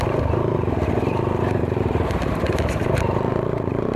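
Motorcycle engine running on the throttle as the bike is ridden through tall dry grass, with scattered rattling clicks.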